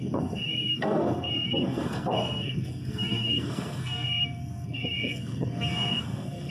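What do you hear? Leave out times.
Propane-powered Caterpillar forklift backing up under load.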